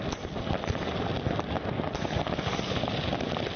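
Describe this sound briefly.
Many fireworks and firecrackers going off at once, a continuous crackle dense with bangs and no let-up.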